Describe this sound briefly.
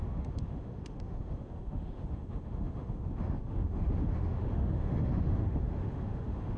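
Wind noise on a GoPro camera's microphone riding up on a high-altitude balloon payload. It is a low, rough noise that swells and fades in gusts.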